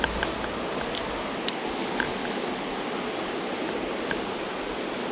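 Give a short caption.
River water rushing steadily, with a few faint, sharp clicks scattered through it.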